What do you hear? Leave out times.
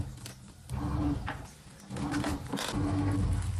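Plastic cling wrap pulled from its roll and crinkled around a cut cabbage wedge, with sharp crackles and taps.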